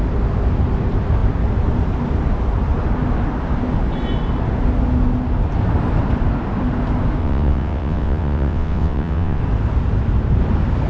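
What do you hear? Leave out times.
City street traffic.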